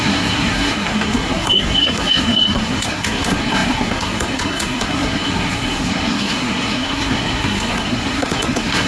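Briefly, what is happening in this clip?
A steel cleaver chopping roast duck on a wooden chopping block: irregular sharp chops of the blade striking through the meat into the wood, over a steady low background hum.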